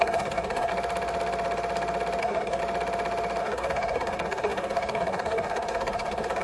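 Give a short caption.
Double 8 film projector running steadily.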